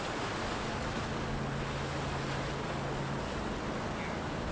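Steady rush of wind and choppy inlet water, with the low steady hum of a large motor yacht's engines underneath as it passes.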